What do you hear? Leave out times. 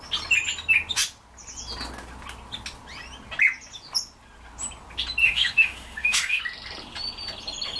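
Pet birds chirping and calling, with many short chirps in quick runs and a few held whistles. Occasional sharp taps come from around the cages and perches.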